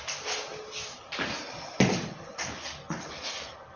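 A few soft knocks and thumps from a person moving about and handling things near the microphone, the sharpest about two seconds in.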